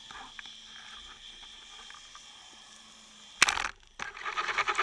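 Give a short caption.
Underwater sound from a camera mounted on a speargun: a faint steady hiss broken by sharp knocks and stretches of rushing, scraping noise as the gun is handled.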